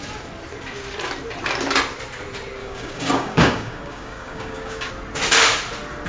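A few short knocks and handling noises: small bumps early on, a sharp knock about halfway through, and a louder brief swishing burst near the end.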